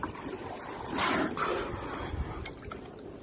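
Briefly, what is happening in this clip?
Water sloshing and lapping around a beluga whale as it is hand-fed a fish.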